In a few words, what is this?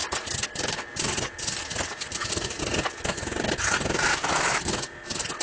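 arc welder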